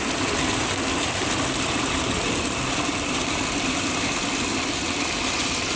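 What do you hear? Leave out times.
Mirano PS-150BIT automatic water pump, a 400 W electric motor, running steadily with a low hum while water gushes hard from two open taps. The flow is strong and the pressure holds constant.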